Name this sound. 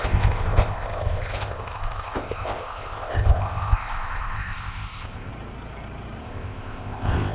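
tractor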